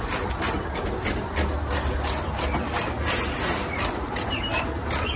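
Work noise at an outdoor air-conditioner condensing unit: irregular rubbing and clicking over a steady low rumble.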